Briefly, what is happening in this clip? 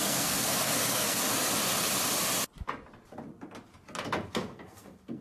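A pressure-washer jet spraying water onto the washing machine's plastic base.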